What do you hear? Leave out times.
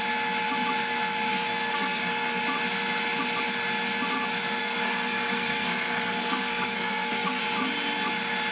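LPKF 93s PCB milling machine drilling 0.5 mm holes: the high-speed spindle, run at 52,000 rpm, whines steadily over the rush of the dust suction, with faint regular ticking.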